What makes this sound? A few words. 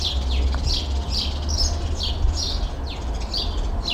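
bird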